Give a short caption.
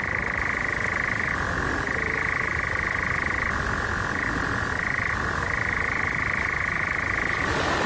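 European nightjar churring.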